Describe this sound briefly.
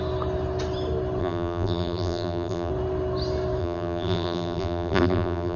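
Steady low rumble of distant city traffic with a constant hum, dotted with faint, short, high chirps.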